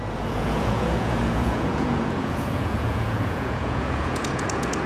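Outdoor street ambience: a steady haze of traffic noise with a low rumble. Near the end a rapid rattling of sharp clicks starts, several a second.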